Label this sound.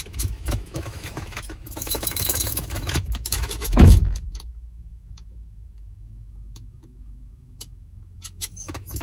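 dog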